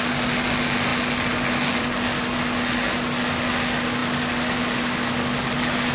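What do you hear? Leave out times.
MIG/MAG welding arc from a Böhler Uranos 2000 SMC crackling steadily as it bridges a widening gap in 3 mm steel plate. It runs at about 80 amps and 17 volts with the inductance turned down to focus the arc.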